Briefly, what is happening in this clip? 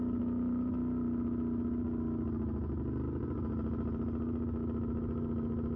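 Can-Am Renegade ATV engine running under load through deep muddy water, its note rising and falling with the throttle.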